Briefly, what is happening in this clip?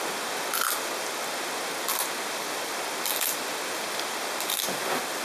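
Leopard tortoise biting into a spineless prickly pear cactus pad: a handful of short, crisp crunching snaps.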